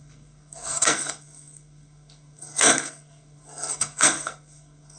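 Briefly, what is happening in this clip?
Kitchen knife slicing through raw peeled potatoes and tapping a plastic cutting board, about thirteen separate cuts.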